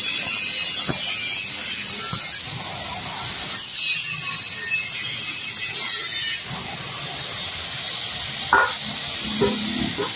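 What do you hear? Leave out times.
Metal silencer parts being handled and worked by hand: scattered metallic clicks and scrapes over a steady hiss.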